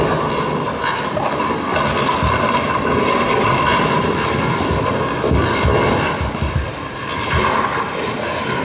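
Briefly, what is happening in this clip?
A steady rushing noise like wind and surf, with irregular dull thumps of feet on a stage floor.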